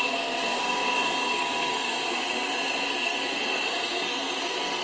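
A 10-litre vacuum emulsifying mixer machine running: a steady hiss with a high whine.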